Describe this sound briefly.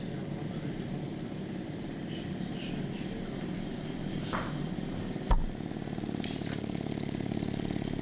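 Small Stirling hot-air engines driving Lego Technic models, running with a steady mechanical whirr from the engine and gearing.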